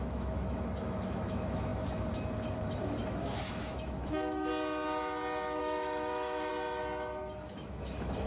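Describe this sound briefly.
Freight cars rolling past with a steady low rumble and clatter of wheels on rail.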